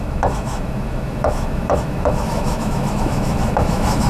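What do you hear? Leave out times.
Chalk writing on a blackboard.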